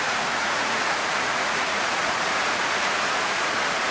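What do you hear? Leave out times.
Heavy downpour.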